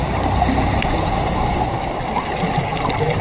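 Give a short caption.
Underwater sound of a scuba diver breathing through a regulator.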